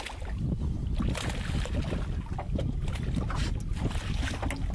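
A large surubí catfish thrashing at the surface beside a boat, water splashing again and again in quick irregular bursts, over a heavy rumble of wind on the microphone.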